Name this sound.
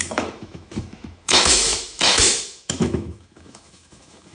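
staple gun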